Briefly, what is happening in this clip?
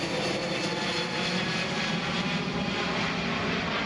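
Airbus A321 jet airliner's turbofan engines at takeoff power as it climbs out.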